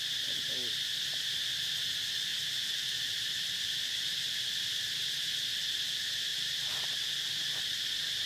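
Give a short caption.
Steady, high insect drone from a woodland insect chorus. A few short, soft, low calls come and go over it now and then.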